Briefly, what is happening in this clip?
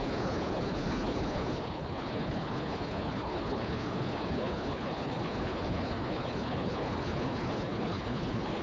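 Surf breaking on a sandy beach: a steady, loud rush of waves raised by a typhoon swell.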